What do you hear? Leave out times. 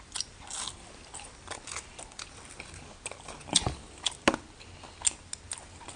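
Close-miked chewing of a McDonald's chicken nugget, with soft crunches and wet mouth clicks scattered throughout.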